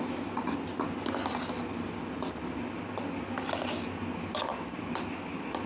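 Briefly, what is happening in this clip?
A spoon scraping and clinking against a stainless steel bowl as stiff whipped egg whites are pushed out into a caramel-lined steel tin.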